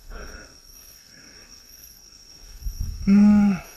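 Night insects singing: a steady, thin, high-pitched trill runs throughout. About three seconds in, a man gives a short hummed 'mm', the loudest sound, just after a light rustle.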